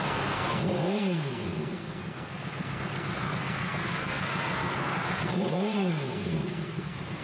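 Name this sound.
motorcycle engine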